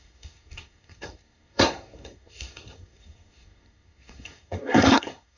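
Glass bottles and plastic screw caps being handled on a table: scattered light clicks, a sharp knock about one and a half seconds in, and a louder cluster of knocks a little after five seconds as the cap comes off a brown glass ligroin bottle and it is tipped to pour.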